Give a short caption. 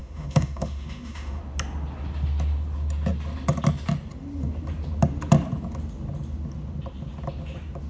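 Irregular small clicks, taps and scrapes of metal and plastic parts being handled as a hair-clipper blade set is assembled: springs and the toothed cutting blade being fitted into the plastic blade housing.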